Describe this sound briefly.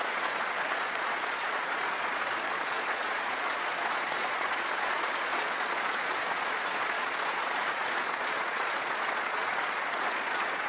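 Audience applauding steadily and at length.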